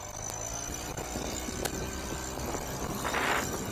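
Small Suzuki four-stroke kicker outboard running under throttle, its level climbing steadily, with a couple of sharp clicks. Given gas, the motor pops up because the latch that should stop it from tilting is missing.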